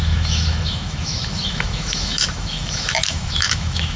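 Light metallic clicks and clinks as a 904 automatic transmission valve body with its shift linkage is turned over and handled, a handful of sharp clicks coming in the second half over a steady low hum.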